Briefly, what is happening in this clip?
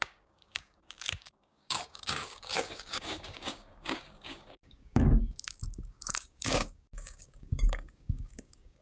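A run of close-up kitchen preparation sounds. A serrated bread knife cuts through soft white bread, and utensils and bowls click, knock and scrape.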